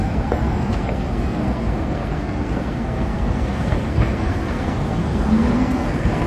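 Road traffic at a busy city intersection: cars, taxis and a bus running and passing, a steady low rumble of engines and tyres. An engine note rises in pitch about five seconds in.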